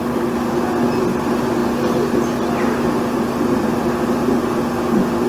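Steady low hum and hiss of room noise, with a few faint clicks and rustles as a VHS tape and its case are handled.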